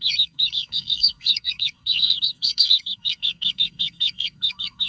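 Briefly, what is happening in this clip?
White-throated kingfisher nestlings begging.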